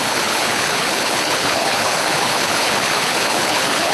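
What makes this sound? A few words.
rushing noise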